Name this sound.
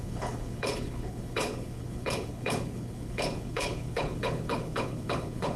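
label printer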